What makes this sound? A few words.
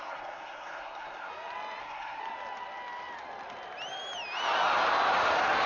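crowd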